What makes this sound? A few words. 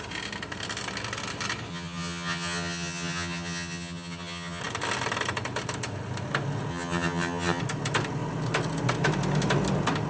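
winch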